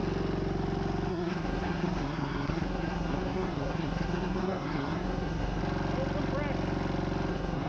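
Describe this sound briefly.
1942 Caterpillar D2's two-cylinder gasoline pony engine running steadily.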